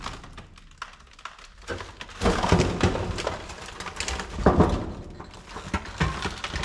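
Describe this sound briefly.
Irregular crunching footsteps and thuds of someone walking over rubbish and debris.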